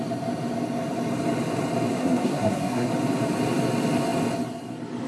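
York gas furnace running just after ignition: the gas burners firing and the draft inducer motor running, a steady hum over a rushing noise.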